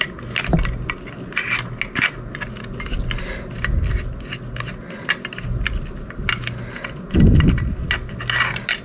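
Small screwdriver unscrewing a gold standoff that holds a Raspberry Pi 4 board in a metal case: a run of light metallic clicks and scrapes. Louder handling of the case comes about seven and a half seconds in and again near the end.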